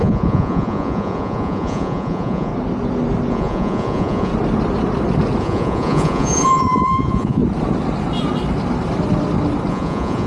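Semi-truck tractor hauling an empty container chassis, its diesel engine running steadily as it drives past close by. About seven seconds in, a short high-pitched tone sounds for under a second.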